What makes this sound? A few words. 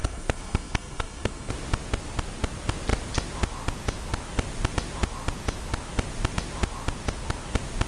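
audio recording static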